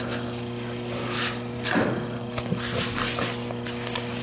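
Soft rustling of a cloth handled against a speaker cabinet, with a few light clicks and knocks, the sharpest about two seconds in, over a steady low electrical hum.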